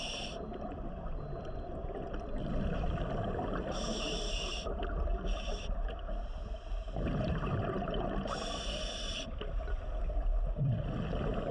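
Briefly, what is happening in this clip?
Scuba diver breathing through a regulator underwater.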